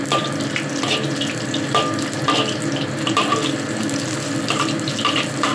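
Ginger slices sizzling in hot oil in a black wok, with a metal spatula scraping and clinking against the wok a dozen or so times at irregular intervals, each clink ringing briefly.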